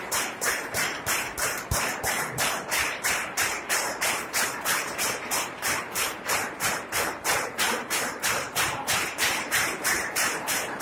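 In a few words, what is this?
clapping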